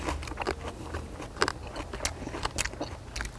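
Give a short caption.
Close-miked eating sounds: steady chewing and crunching of grilled pork belly and minari, with many short clicks and scrapes of utensils.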